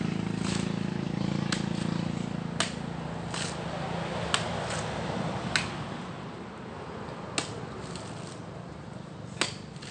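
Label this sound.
knocks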